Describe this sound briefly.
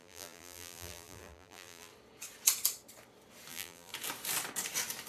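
Scissors snipping open a plastic pouch of almond flour, with the bag crinkling.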